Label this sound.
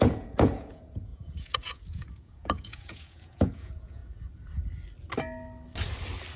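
wood strikes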